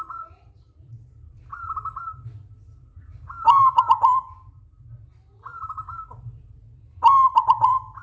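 Silver-morph zebra dove (perkutut) cooing: a loud, stuttering run of rapid coo notes about every three and a half seconds, with softer, slightly higher coo phrases in between.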